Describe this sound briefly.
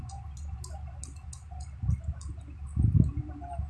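Siamese mother cat licking her newborn kitten clean.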